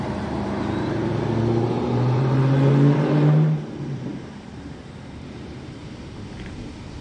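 A road vehicle's engine accelerating past, its pitch rising steadily for about four seconds before it cuts away, leaving quieter steady street noise.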